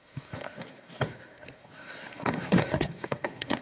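Irregular clicks, taps and knocks, growing denser and louder toward the end, the sharpest a little after three seconds in: handling noise of a phone held at arm's length and rubbed against its microphone.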